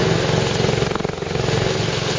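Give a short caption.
John Deere SRX75 ride-on mower running steadily as it is driven through tall dry grass.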